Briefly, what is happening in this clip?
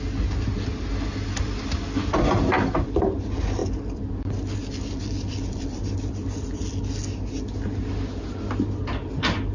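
Ceramic bowls clinking and tapping against each other as raisins and green olives are tipped from small bowls into a large salad bowl.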